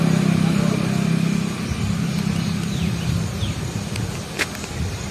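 A distant motor engine drones steadily, then fades away about one and a half seconds in. After that come a few faint bird chirps and low rumbles of wind on the microphone.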